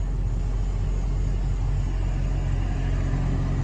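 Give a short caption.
A semi-truck's heavy diesel engine idling steadily with a deep, even hum.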